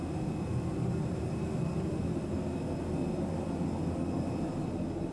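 Steady, loud drone of a parked jet airliner heard at its open cabin door during boarding, with a faint thin high tone over it.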